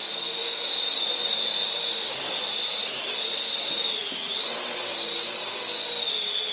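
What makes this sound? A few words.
quadcopter drone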